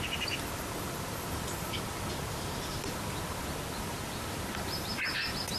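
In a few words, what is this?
animal calls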